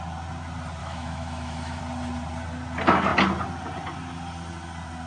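Cat 315C excavator's diesel engine running steadily, with a brief loud creaking scrape a little after three seconds in as the machine works.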